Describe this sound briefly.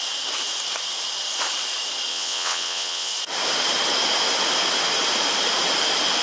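Forest insects droning with steady high tones, with a few short crunches of footsteps on dry leaf litter.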